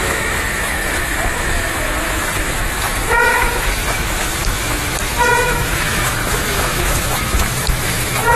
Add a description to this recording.
Night walk in the streets of the town, Traffic Sound, Dogs barking, Binaural recordings, Zoom H6+ Soundman OKM II